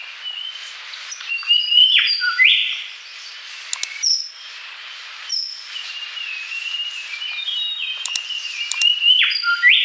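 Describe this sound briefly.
Background recording of birdsong: continuous high chirps and twitters.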